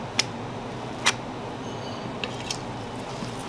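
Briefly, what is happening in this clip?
Clear plastic cube cake containers clicking and tapping as they are handled, lidded and set down on a stainless-steel counter.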